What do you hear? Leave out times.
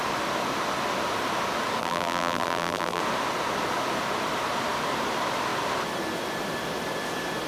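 Full-scale automotive wind tunnel running.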